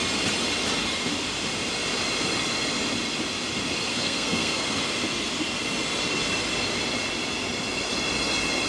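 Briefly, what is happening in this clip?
A freight train of coal hopper wagons rolling past: a steady, loud rumble of wheels on rail with a high, steady ringing whine over it.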